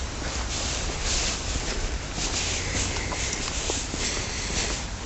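Footsteps rustling through grass and undergrowth, a soft irregular brushing about every half-second, over a steady low rumble.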